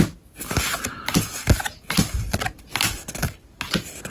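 Pokémon trading cards being flipped through one by one in the hands, card sliding and snapping against card: irregular light clicks, two or three a second, with soft sliding hiss between.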